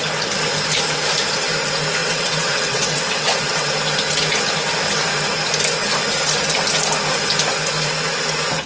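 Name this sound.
kitchen tap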